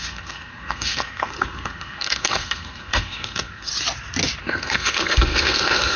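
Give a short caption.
Clear plastic blister pack being peeled and torn off its cardboard backing card by hand, with faint crinkling and crackling of the plastic and card.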